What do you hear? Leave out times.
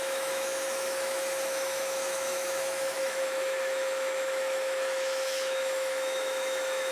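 HVLP turbine spray gun running steadily while spraying varnish: a constant rushing hiss of air with a steady whine from the turbine.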